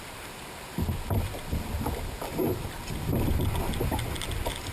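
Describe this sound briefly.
Splashing and irregular thumps and knocks against a plastic kayak hull as a swimming dog is hauled out of the water, in two bouts with a lull between.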